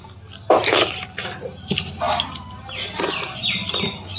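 Animal calls: a short run of repeated calls, each falling in pitch, near the end, with a louder sudden sound about a second in.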